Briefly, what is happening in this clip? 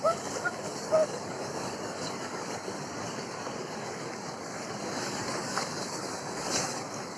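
Ocean surf washing in and breaking on a beach, a steady rushing of water.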